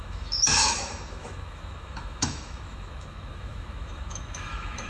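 Metal kitchen tongs clicking and scraping against a nonstick frying pan as stir-fried cabbage and carrot is scooped out: a few separate sharp clicks over a low hum.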